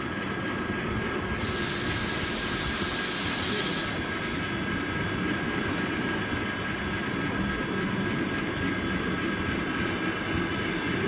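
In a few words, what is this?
passenger train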